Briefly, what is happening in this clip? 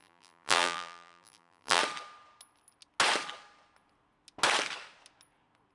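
About seventeen 9mm pistol shots from a Glock 19 Gen 4 fitted with a Radian Ramjet + Afterburner compensator.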